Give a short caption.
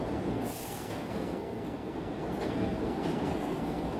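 R46 subway train moving along the platform in an underground station.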